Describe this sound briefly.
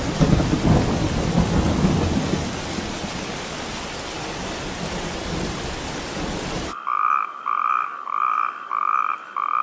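Thunderstorm.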